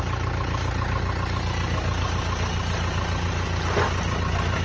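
Land Rover Perentie's Isuzu four-cylinder diesel running steadily at low speed as the truck crawls over a rock ledge on a steep off-road track.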